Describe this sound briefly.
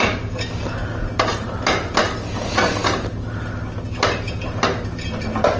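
Irregular metallic clicks and scrapes, about a dozen in all, as a one-pound propane cylinder is turned and screwed into the regulator inlet of a Mr. Heater portable propane heater, knocking against the heater's housing.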